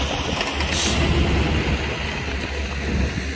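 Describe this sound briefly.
Diesel engines of heavy earthmoving machinery running with a deep, steady drone.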